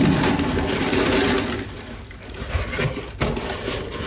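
Cardboard shoebox lid and tissue paper being handled: soft rustling and scraping, louder in the first two seconds, then a few faint taps.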